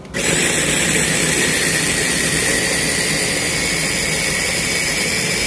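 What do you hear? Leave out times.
Small electric food chopper: plastic clicks and knocks as the jar and motor head are fitted, three short pulses.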